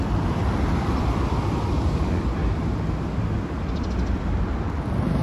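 Steady low outdoor rumble of road traffic and wind buffeting the microphone, with no distinct events.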